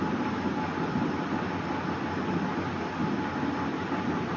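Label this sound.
background noise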